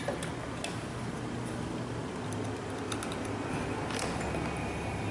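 Scattered light clicks and taps of a test light's probe and clip leads being handled against a power-window switch and its wiring, over a steady low hum.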